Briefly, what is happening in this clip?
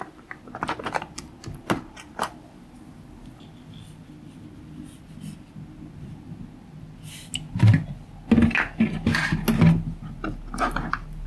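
Silicone spatula stirring a thick, wet slime mixture in a plastic tub: a run of sticky clicks and squelches.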